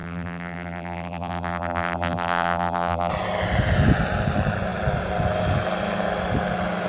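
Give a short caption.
Powered parachute trike's engine and propeller drone, growing steadily louder as the aircraft flies in low toward and over the listener.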